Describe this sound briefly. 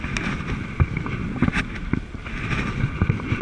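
Sea kayak paddling: a wooden double-bladed paddle dipping into and pulling through the sea on alternating sides, with splashes and drips off the blades.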